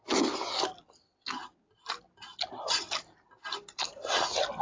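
People eating rice and egg curry by hand from steel plates: close-up chewing, and fingers scraping through rice on the plates, in short irregular bursts.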